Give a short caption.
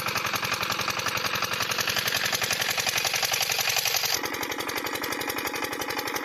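Miniature engine of a model diesel water-pump set running steadily with a fast, even knock, pumping water.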